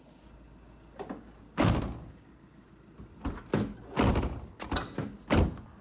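Van doors on a Fiat Doblo panel van being handled and shut: a series of sharp thuds and clunks. There is a loud one about two seconds in, then several more in quick succession between about three and a half and six seconds in.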